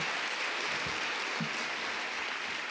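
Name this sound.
applause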